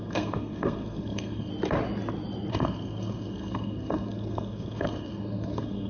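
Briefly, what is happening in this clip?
Close-up eating sounds.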